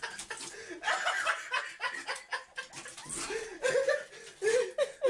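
A person laughing in short repeated chuckles, strongest in the second half, over scattered light clicks and rustles.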